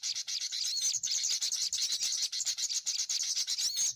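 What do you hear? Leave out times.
Dense, unbroken chorus of many small wild birds chirping and twittering rapidly all at once, high-pitched and loud. A bird-lure recording of noisy small birds, played to draw wild small birds in.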